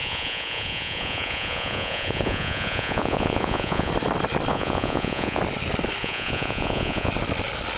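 Zip line trolley pulleys running along a steel cable: a continuous whirring rumble with a fast rattle that grows rougher about two seconds in and eases near the end.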